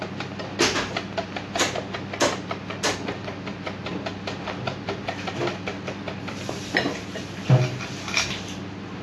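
Wire whisk beating eggs in a glass bowl: rapid, irregular clicking and clinking of the wires against the glass, with a few louder knocks.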